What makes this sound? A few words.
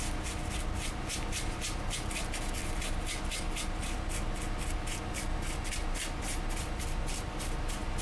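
paintbrush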